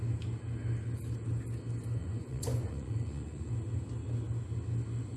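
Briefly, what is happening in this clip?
A steady low hum, with a few light knocks as vegetables such as a tomato and a garlic bulb are set by hand into a steel pot of raw mutton.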